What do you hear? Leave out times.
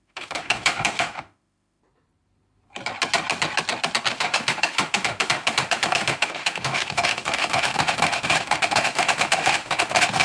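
Wire whisk beating instant chocolate pudding in a plastic bowl: a fast, steady rattle of the wires clicking against the bowl.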